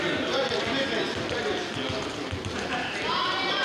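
Indistinct voices talking, with scattered thuds and knocks in between and the talk picking up again near the end.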